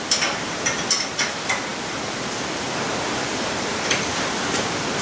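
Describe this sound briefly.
A steady rushing hiss throughout.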